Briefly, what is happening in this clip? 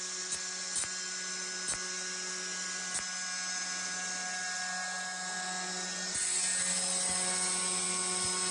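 Shijing 9063 rail tile cutter's electric motor and stock diamond disc running while wet-cutting porcelain stoneware.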